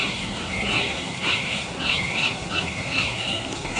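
A run of short, high chirping calls, each a quick rising-and-falling note, repeated several times a second at a low level.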